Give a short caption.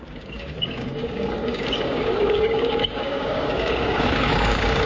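A winch cable end and its drogue parachute being dragged fast along a concrete runway make a rough rumble and scrape, with a steady drone.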